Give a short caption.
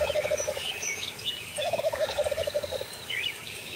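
Wild turkey toms gobbling: short rattling gobbles, two close together.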